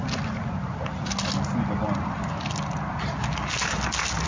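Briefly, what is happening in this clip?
Footsteps crunching irregularly on gravel landscaping rock, over a steady low hum.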